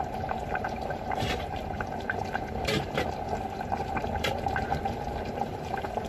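Pulao water with rice, fenugreek leaves and vegetables boiling in an open pressure cooker: a steady bubbling with many small pops and a couple of louder ones, about two and a half and four seconds in. The pot is being brought to a full boil before the lid is closed.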